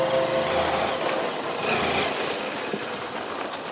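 Motorcycle engine running at low speed as the bike rolls slowly past, fairly faint against the open-air background.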